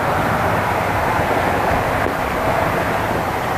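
Steady outdoor rushing background noise, with a single sharp click a little past halfway.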